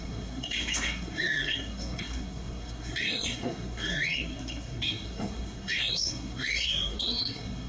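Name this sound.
songbird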